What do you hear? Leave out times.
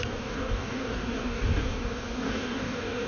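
Honey bees buzzing around an opened hive, a steady hum.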